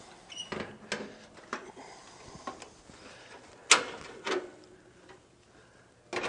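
A few scattered knocks and clicks, the loudest about three and a half seconds in and a short cluster near the end.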